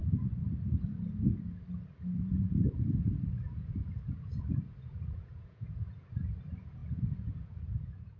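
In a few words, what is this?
microphone rumble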